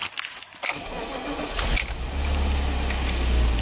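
BMW 324d's M21 inline-six diesel engine being started: a click a little under a second in, a second click about two seconds in as it catches, then a steady low idle.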